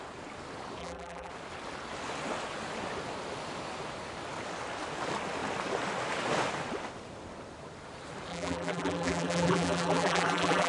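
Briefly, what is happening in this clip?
Ocean surf: waves breaking and washing ashore in repeated surges.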